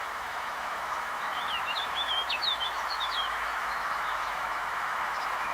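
A small songbird sings one short phrase of quick, sliding chirps about a second in, over a steady outdoor hiss.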